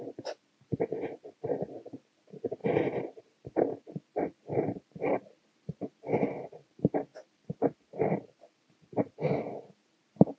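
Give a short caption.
Montblanc Le Petit Prince fountain pen with a fine nib writing Korean characters on notebook paper: a quick run of short nib-on-paper strokes, one for each stroke of the letters, with brief pauses as the nib lifts between them.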